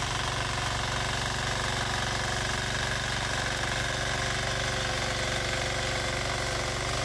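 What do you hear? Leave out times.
Power weeder's engine running steadily under load while its rotary tines churn and throw soil.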